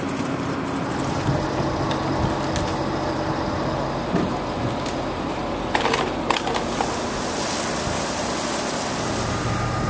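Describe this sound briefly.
Street sound at a car fire scene: a fire engine's motor running steadily.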